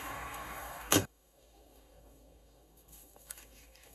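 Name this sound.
boiling soup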